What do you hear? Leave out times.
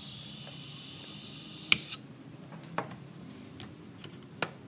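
High-pitched hiss from inside a Polytron u Slim CRT television's chassis while it is powered, the fault symptom of a set whose B+ supply voltage drops; where on the board it comes from is not yet found.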